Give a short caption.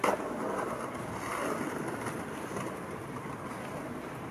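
Skateboard wheels rolling over rough pavement.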